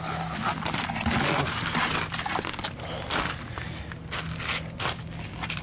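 Irregular scraping, crunching and knocking as wet refractory cement is scraped out of a bucket and packed by hand into a tire-rim mold, over a faint steady low hum.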